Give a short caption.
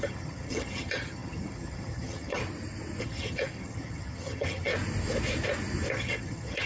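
Kitchen knife slicing cherry tomatoes on a wooden cutting board.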